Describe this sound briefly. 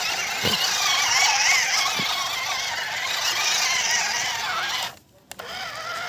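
Toyshine RC stunt car's small electric drive motors whining in short bursts as the throttle is worked.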